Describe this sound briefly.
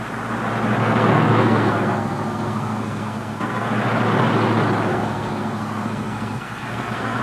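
Cars driving past on a road one after another.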